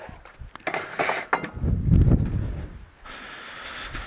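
Handling noise of a hand-held camera being moved around a workbench: a few clicks and rustling scrapes, then a heavy rubbing rumble on the microphone about two seconds in, and a steady hiss near the end.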